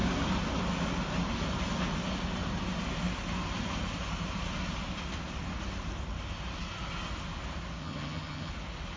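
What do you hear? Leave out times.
Freight wagons rolling slowly past, their wheels clacking over rail joints and points, with the steady running of a ChME3 diesel shunting locomotive's six-cylinder engine.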